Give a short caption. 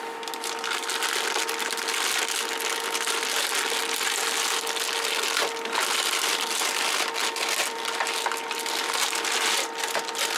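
Styrofoam packing and plastic wrap being handled as a CB radio is unpacked.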